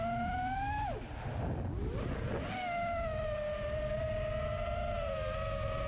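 FPV quadcopter's electric motors and propellers whining. The pitch climbs, drops away sharply about half a second in as the throttle is cut, then comes back about two and a half seconds in and holds steady, with wind rumbling on the onboard microphone underneath.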